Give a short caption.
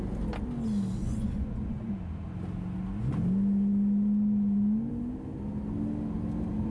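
Lamborghini Aventador's V12 engine heard from inside the cabin, its revs repeatedly rising and falling as the car moves through traffic.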